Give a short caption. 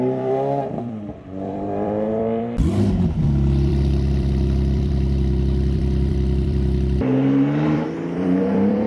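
BMW M4 G82's twin-turbo inline-six engine pulling hard and revving up through the gears of its manual gearbox, its pitch dropping at each shift.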